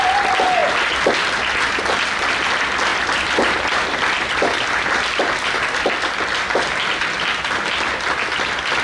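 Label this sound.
applause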